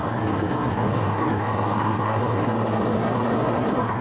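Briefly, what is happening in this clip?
Motor vehicle engine accelerating.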